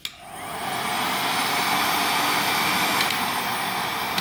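Hot-air heat gun switched on with a click, its fan building to a steady blowing rush that holds for about three seconds and then dies away near the end, while it shrinks heat-shrink tubing over soldered switch terminals.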